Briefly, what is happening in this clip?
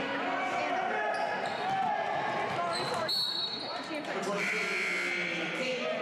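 Basketball game in an echoing gym.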